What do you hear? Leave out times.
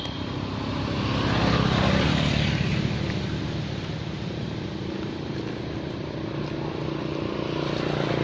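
Motor vehicles passing on a nearby road.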